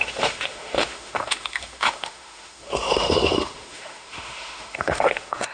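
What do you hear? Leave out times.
Close-miked eating: a run of crisp crunchy bites and chewing.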